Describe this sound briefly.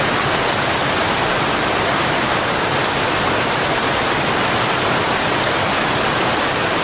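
Waterfall: a steady, dense rush of falling water.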